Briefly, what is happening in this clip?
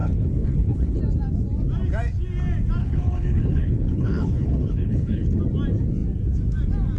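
Voices of players and spectators calling out across a youth baseball field.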